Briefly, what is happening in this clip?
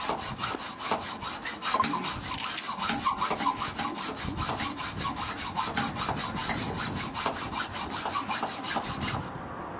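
Hacksaw sawing through the metal chest rail of a horse float in fast, continuous strokes.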